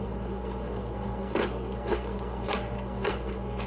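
Someone chewing a raw carrot stick dipped in pimento cheese, with a few short crisp crunches spread through the middle of the chewing.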